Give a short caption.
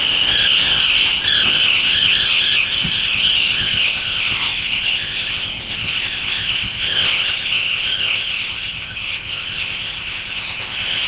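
Tern colony calling.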